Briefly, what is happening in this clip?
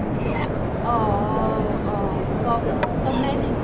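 Hammered-finish ShanZu chef's knife slicing the peel and pith off an orange: rasping scrapes of the blade through the rind, with scattered sharp clicks, over a steady background hubbub.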